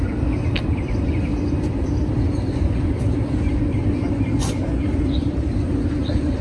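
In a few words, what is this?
traffic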